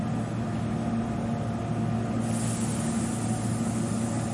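Standing Meitetsu 3150-series electric train humming steadily, with a sudden burst of air hiss about halfway through that fades away.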